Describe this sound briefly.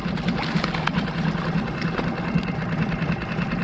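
Small boat motor idling steadily.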